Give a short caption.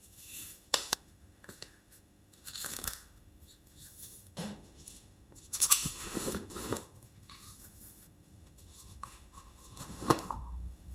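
Irregular bursts of crackling and rustling, with a few sharp plastic clicks, from hands handling small plastic toy containers and tipping their contents into a glass tray of slime.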